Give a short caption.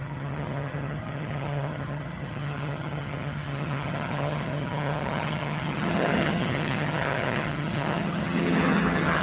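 Saab 340B twin-turboprop airliner landing.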